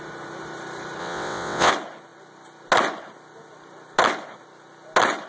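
Four pistol shots, spaced about a second apart, each followed by a short echo.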